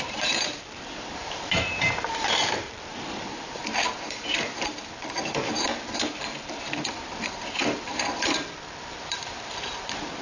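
Irregular metal clicks, knocks and scrapes from working a 15 mm copper heating pipe in a homemade steel pipe bender, with a louder cluster about one and a half to two and a half seconds in.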